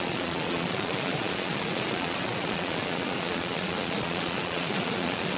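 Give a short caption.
River rapids: fast whitewater rushing and churning over and around a boulder in a steady, unbroken wash of noise.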